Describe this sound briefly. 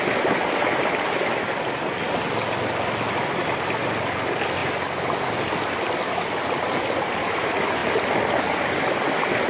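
Shallow, fast river flowing over a stony bed: a steady splashing and babbling of water, swelling gently now and then.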